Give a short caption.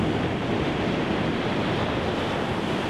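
Surf: small waves breaking and washing up a sandy beach, heard as a steady hiss.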